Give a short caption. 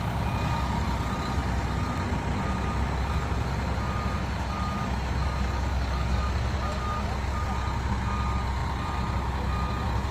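Concrete mixer truck's engine running steadily, with a backup alarm beeping in an even on-off rhythm.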